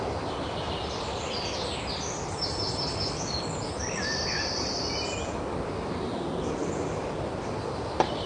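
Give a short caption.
Recorded birdsong laid over a steady hiss.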